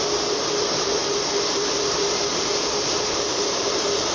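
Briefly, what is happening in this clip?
Airbus A340-600's four Rolls-Royce Trent 500 turbofan engines at taxi power as the jet rolls slowly forward: a steady, loud rush of jet noise with a constant mid-pitched whine.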